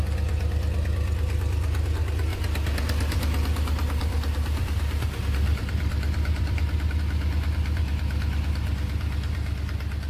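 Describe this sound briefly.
Swapped 5.3-litre LS V8 in a 1939 Chevy rat rod idling steadily, with a fast, even pulsing exhaust beat.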